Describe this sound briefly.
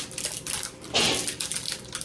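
A candy wrapper crinkling in irregular rustles as a lollipop is unwrapped by hand.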